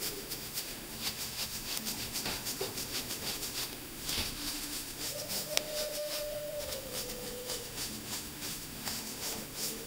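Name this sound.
comb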